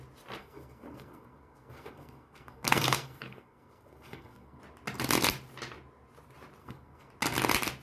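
A deck of Spanish playing cards being shuffled by hand: three short bursts of shuffling about two seconds apart, with quieter card handling between them.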